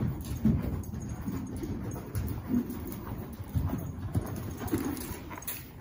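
Horse's hooves thudding dully on the soft sand-and-dirt footing of an indoor arena at a lope, the beats easing off and stopping as the horse comes to a halt near the end.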